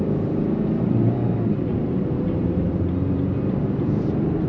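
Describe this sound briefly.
Cabin sound of a 2024 Volkswagen Atlas with a 2.0-litre turbocharged four-cylinder engine under way: a steady engine hum over road noise.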